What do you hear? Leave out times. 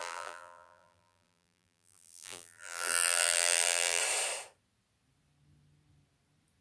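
Deep, forceful breathing through the mouth as a breathwork exercise.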